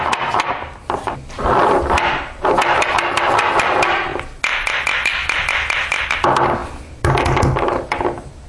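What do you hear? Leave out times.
Glass hourglasses knocked repeatedly against each other and on a wooden tabletop: many sharp taps in quick succession, with scraping noise between them, to shake loose sand that has clumped in the cold.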